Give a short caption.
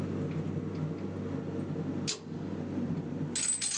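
Steady low rumble of a mine shaft cage travelling in the shaft.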